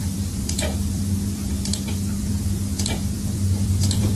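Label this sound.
computer mouse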